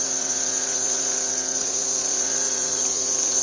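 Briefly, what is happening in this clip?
Pneumatic carving hammer running continuously with a chisel cutting into marble, its rapid blows blurring into a steady buzz, with a steady high hiss over it. The pitch wavers now and then as the stroke rate changes under the sculptor's control.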